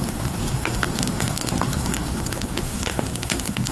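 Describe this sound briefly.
Wood fire crackling in a fireplace.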